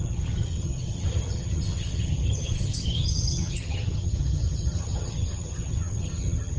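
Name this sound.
bird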